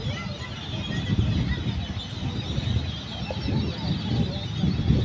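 A flock of birds chattering in a dense chorus of short, overlapping high chirps and squeaks, over a low rumble.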